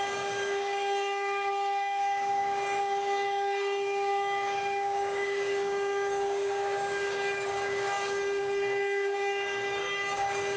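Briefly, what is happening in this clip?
Four spindles of a four-head CNC wood router running together while carving relief into a wooden board: a steady high whine made of one strong tone and its overtones, over the hiss of the bits cutting the wood.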